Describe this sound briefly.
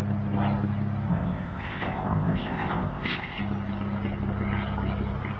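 A low-flying aircraft passing overhead.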